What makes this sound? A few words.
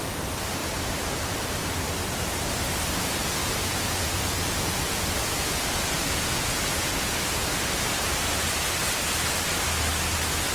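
wind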